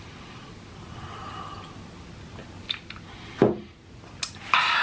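A man drinking from a small glass: quiet mouth and swallowing sounds, a sharp click about three and a half seconds in, and a breathy exhale near the end.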